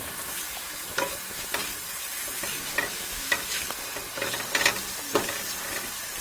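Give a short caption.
A utensil stirring and scraping a butter-and-flour roux in a metal pot.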